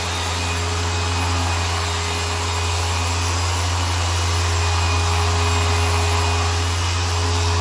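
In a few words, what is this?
car polisher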